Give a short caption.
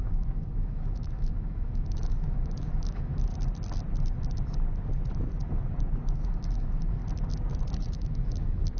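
Car driving on a dirt and gravel track, heard from inside the cabin: a steady rumble of engine and tyres on the loose surface, with frequent clicks and rattles.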